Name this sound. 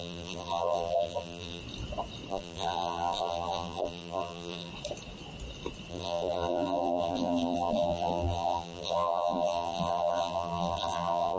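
water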